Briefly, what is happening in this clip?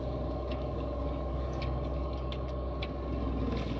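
IHC 1055 tractor's diesel engine running steadily.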